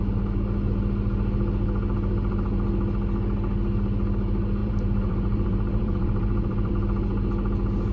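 Steady low hum at a constant pitch, like a running motor or electrical equipment, unchanging throughout, with a faint tick about four and a half seconds in.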